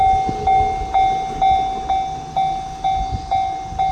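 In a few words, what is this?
level crossing bell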